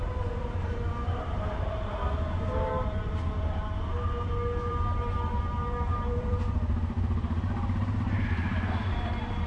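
Busy street traffic: auto-rickshaw and car engines running close by, giving a steady low rumble, with several held tones over it lasting a second or two each.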